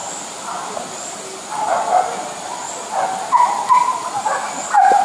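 Distant dogs barking and yelping a few times, short calls that begin about one and a half seconds in, with the loudest near the end.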